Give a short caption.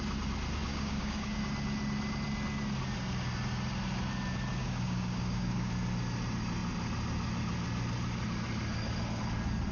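A 2000 Camaro Z28's 5.7 L LS1 V8.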